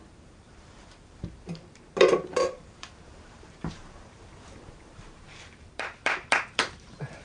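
Scattered knocks and clacks: two close together about two seconds in, then a quick run of four or five within about a second near the end.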